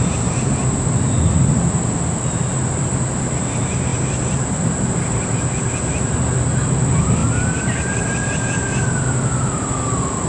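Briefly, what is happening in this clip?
Insects calling in a steady high drone.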